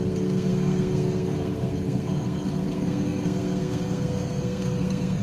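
A steady low mechanical hum with a few held tones above it, unchanging throughout.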